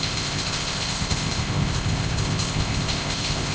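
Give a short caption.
Homemade crankshaft magnet-engine rig, driven by a battery-powered electric motor and turning small DC motors as generators, running steadily. It makes a continuous mechanical hum with a rapid fine rattle and a thin high whine.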